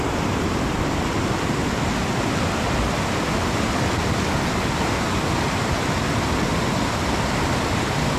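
Steady rushing of a river: an even roar of running water that keeps the same level throughout.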